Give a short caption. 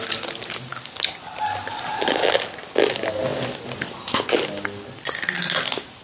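Satin ribbon rustling and crinkling as it is handled and folded, with many small clicks, under faint low voices.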